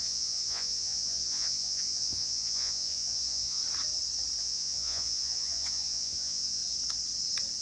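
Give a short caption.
Steady, loud, high-pitched insect chorus that never lets up, with a few faint taps and splashes from small feet stepping in a shallow puddle.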